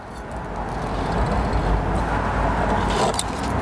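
A steady low rumbling noise that swells over the first second and a half and then holds.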